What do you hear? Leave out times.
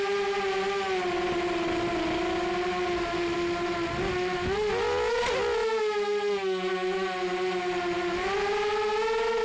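Strider Flex 250 FPV quadcopter's brushless motors and propellers whining loudly, the pitch rising and falling with the throttle.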